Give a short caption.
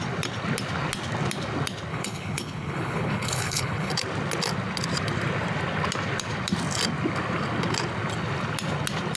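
Small hammer striking a chisel held against rock.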